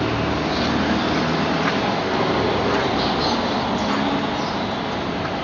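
City street traffic: a steady hum of vehicle engines and passing cars, with a faint steady tone running through it.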